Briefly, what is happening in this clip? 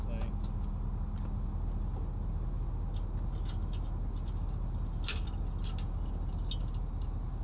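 A diesel pickup engine idling steadily.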